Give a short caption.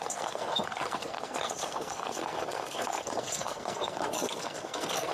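Team of draft horses walking on gravel, hooves clopping irregularly while the rubber-tyred forecart's wheels crunch over the stones.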